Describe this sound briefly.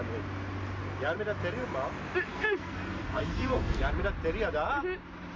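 A man speaking over street traffic noise.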